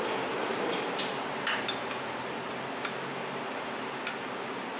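A few light metallic clicks and taps, the sharpest about one and a half seconds in, as power steering line fittings are handled and threaded by hand into the steering rack, over a steady background hum.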